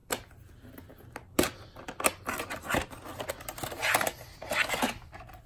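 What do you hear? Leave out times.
White plastic VHS clamshell case being handled and snapped open, with sharp plastic clicks and rustling as the cassette is taken out.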